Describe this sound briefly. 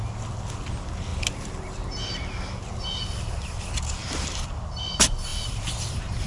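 A shovel digging into soft, loose compost, with irregular scrapes and knocks as the blade cuts in and the soil is tossed aside.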